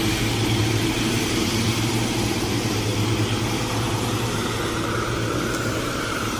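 Twin Mercury outboard motors on a small passenger boat running steadily as it pulls away from the pier, a low even hum with a higher whine coming in about two-thirds of the way through.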